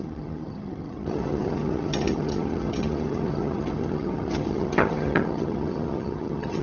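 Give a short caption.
Clay mortar and ceramic plate knocking and clinking as salad is handled.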